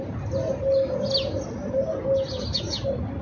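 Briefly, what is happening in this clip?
Pigeons cooing in low, wavering phrases, with small birds chirping in many quick high notes throughout.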